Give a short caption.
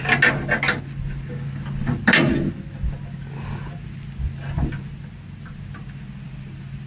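Irregular metallic clicks and knocks of a spanner working a transmission cooler line fitting on a radiator as it is tightened, over a steady low hum.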